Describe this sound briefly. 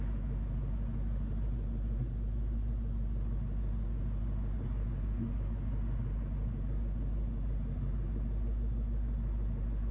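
Exhaust note of a 1999–2004 Mustang GT's 4.6-litre V8 through a DNA Motoring cat-back with a JBA off-road H-pipe, heard at the tailpipe while driving. A steady low drone at cruise.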